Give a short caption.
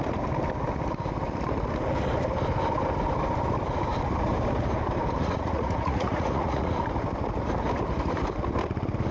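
Dual-sport motorcycle engine running while riding over a rocky dirt trail.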